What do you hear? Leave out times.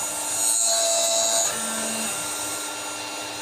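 CNC milling spindle turning a 0.8-module disc gear cutter through a POM plastic gear blank: a steady high whine.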